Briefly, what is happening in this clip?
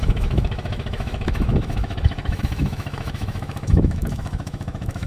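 A boat's engine running steadily out on the water, under wind buffeting the microphone.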